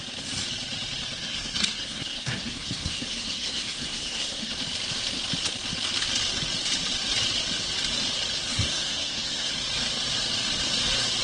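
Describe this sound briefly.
Yamaha WR450 single-cylinder four-stroke dirt bike engine running at low revs as the bike is ridden down a dirt trail.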